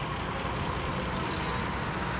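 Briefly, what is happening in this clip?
Oliver 880 tractor engine idling steadily.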